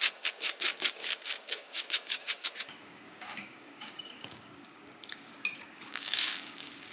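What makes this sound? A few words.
toast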